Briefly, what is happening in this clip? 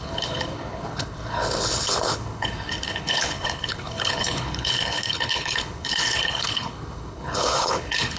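Metal spoon stirring and scraping through crushed ice in a glass bowl.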